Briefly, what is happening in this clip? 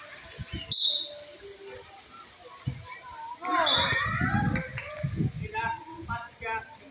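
Volleyball rally.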